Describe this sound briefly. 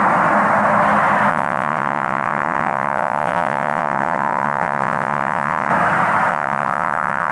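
Steady outdoor background hush with no distinct sounds, slowly growing louder over the span.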